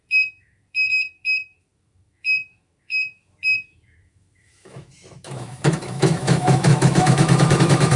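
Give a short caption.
CNY portable computerized embroidery machine stitching in a fast, steady rhythm on its test run after a mainboard and touchscreen repair.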